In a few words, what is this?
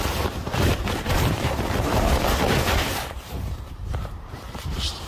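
handling noise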